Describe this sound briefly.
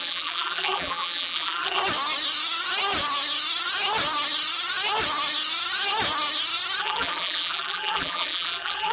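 A tether car's tiny high-revving two-stroke engine screaming as the car laps the circular track on its wire. Its pitch swoops up and down each time it passes, over and over.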